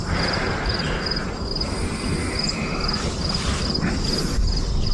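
Insect chirping steadily in riverside grass, a short high trill repeated about twice a second. A brief low rumble with rustling comes about four and a half seconds in.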